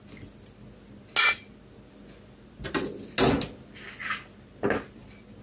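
A ladle and a spoon clinking against a soup bowl as soup is served: a handful of short, sharp clinks, the loudest about a second in and again about three seconds in.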